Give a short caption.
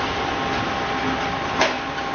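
MÁV M43 diesel-hydraulic shunting locomotive, a heavily worn example, pulling away with a passenger coach.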